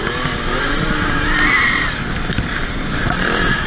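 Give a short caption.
Dirtbikes racing in a close pack, their engines revving up and down in pitch, over heavy wind rumble on the microphone.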